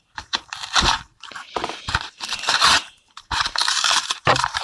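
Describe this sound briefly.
Cardboard packaging torn and peeled off by hand: irregular ripping and crinkling.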